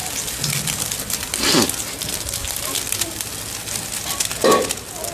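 Egg and bread frying in desi ghee on a flat iron tawa over a wood fire, a light sizzle with scattered crackles and pops. Two brief louder sounds stand out, about two seconds in and again about three seconds later.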